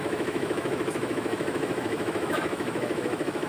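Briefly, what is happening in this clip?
Multi-head industrial embroidery machine running.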